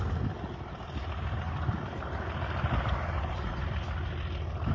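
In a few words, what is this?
diesel locomotive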